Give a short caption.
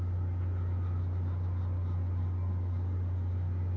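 A steady deep hum that does not change, with a faint haze of noise above it.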